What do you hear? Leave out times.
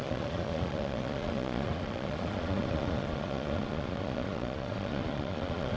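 A vehicle's engine drone, steady and unbroken, under a constant rushing noise of travel.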